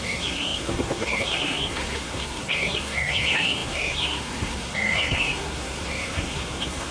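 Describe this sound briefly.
A songbird singing faintly.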